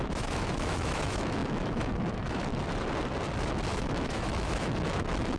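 Storm-force wind buffeting the microphone: a loud, continuous rush with a heavy low rumble.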